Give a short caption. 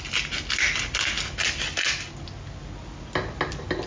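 A metal fork clinking and scraping against a ceramic plate as it twirls spaghetti.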